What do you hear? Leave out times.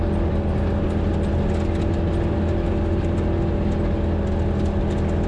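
Turbocharged Polaris RZR side-by-side engine under way on a dirt trail, heard from inside the cab.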